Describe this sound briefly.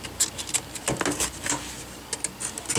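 Retaining clips on a Dell Inspiron 14 5447 screen assembly snapping loose as a hobby knife pries the metal back cover away from the plastic bezel.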